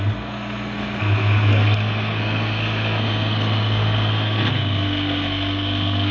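Case backhoe loader's diesel engine running as it works the backhoe arm, a steady low hum that gets louder about a second in and shifts up in pitch about four seconds in.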